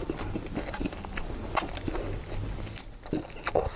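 Close-up eating by hand: chewing a mouthful of rice with a few sharp lip-smacks and clicks, then fingers pulling apart roast chicken on the plate.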